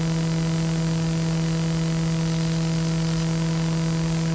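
Steady electrical hum: a low buzzing tone with evenly spaced overtones above it, holding unchanged, with faint hiss.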